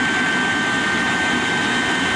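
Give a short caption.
Shockwave jet truck's three Pratt & Whitney J34 turbojet engines idling.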